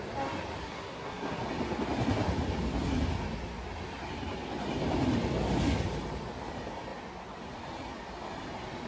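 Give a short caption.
An express train hauled by an electric locomotive passes close alongside on the next track.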